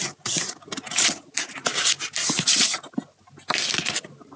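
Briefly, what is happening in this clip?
Panini sticker packet and its paper stickers being handled: a string of short paper rips, crinkles and rustles as the packet is torn and the stickers are pulled out and spread.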